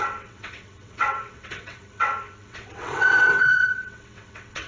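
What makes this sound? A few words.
breathing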